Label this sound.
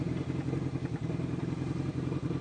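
motorcycle engine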